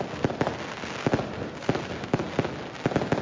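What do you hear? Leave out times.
Aerial fireworks bursting in a rapid barrage.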